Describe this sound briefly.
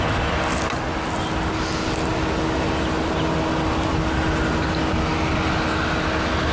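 Distant diesel locomotives, an EMD SD60M and a GE D9-44CW leading a loaded rock train, rumbling steadily with a constant hum as the train approaches.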